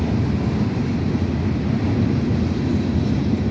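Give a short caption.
Empty open-top freight hopper cars rolling past, a steady rumble of steel wheels on the rails.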